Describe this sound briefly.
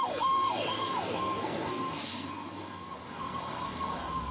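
Fire truck sirens on an emergency response.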